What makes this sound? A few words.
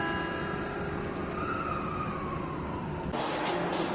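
train horn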